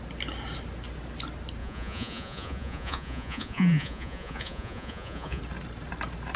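Close-miked chewing of a mouthful of boiled seafood with the lips closed: soft wet clicks and smacks. A brief low hum of the voice falls in pitch about four seconds in.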